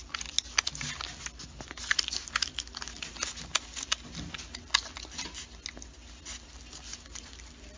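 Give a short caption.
Young groundhog (woodchuck) chewing and nibbling leafy greens: many small, crisp clicks of bites and chewing, over a steady low hum.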